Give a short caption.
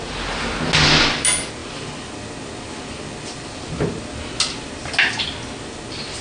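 Toiletry bottles and a cotton-pad holder being handled on a stone vanity tray.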